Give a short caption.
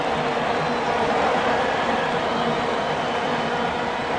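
Steady crowd noise from the stands of a football stadium, an even wash of many voices that slowly gets quieter.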